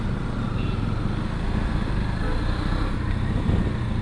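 KTM Duke 250's single-cylinder engine running steadily as the motorcycle is ridden, under a low, even rumble.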